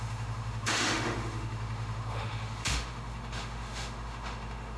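A cast iron skillet goes into the oven: a short scrape about a second in, then the oven door shuts with a single knock near three seconds. A steady low hum runs underneath and drops once the door is shut.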